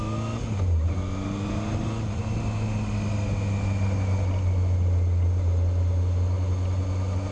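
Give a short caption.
Motorcycle engine heard from on board.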